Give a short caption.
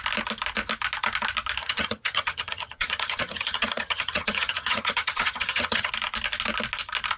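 Lubed Cherry MX Black linear switches in a keyboard with a silicone plate dampener and bottom foam.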